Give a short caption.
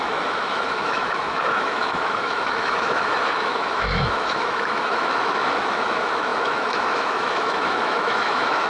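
River rapids rushing, growing gradually louder as the kayak draws near the white water.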